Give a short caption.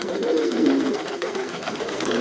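A flock of domestic pigeons cooing together, many low coos overlapping without a break.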